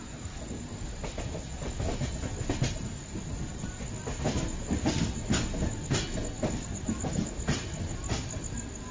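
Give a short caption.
Passenger train wheels rolling over the points and crossings of a junction approach: a low rumble broken by irregular sharp clacks as the wheels cross rail gaps, with a thin steady high whine underneath.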